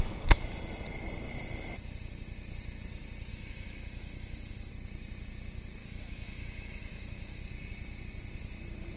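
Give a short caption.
Aerial platform's master-stream nozzles flowing water at close range: a steady rushing noise.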